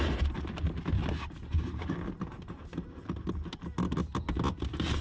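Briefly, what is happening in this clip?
Rigid black foam boot-floor inserts being handled and pulled out by gloved hands: scraping and rubbing of foam against foam and trim.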